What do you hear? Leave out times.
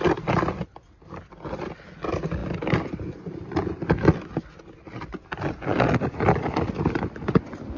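Snow pusher being shoved through fresh snow on a platform, with scraping and crunching strokes and footsteps in snow.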